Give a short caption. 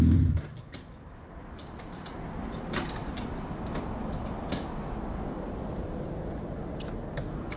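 2020 Suzuki Hayabusa's 1340 cc inline-four idling steadily.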